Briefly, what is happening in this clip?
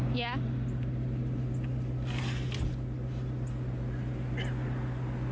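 A pickup truck's engine idling with a steady low hum while wooden pallets and boards knock and clatter against each other in the truck bed.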